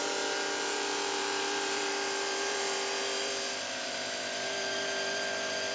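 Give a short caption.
Bridge saw's circular blade cutting a stone slab: a steady motor whine with a continuous grinding hiss.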